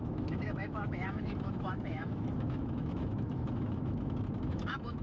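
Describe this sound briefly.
Steady road and engine rumble inside a moving car's cabin, with voices rising over it now and then and a few short beeps.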